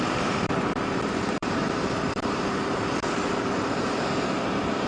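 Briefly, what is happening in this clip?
Aircraft engines running steadily.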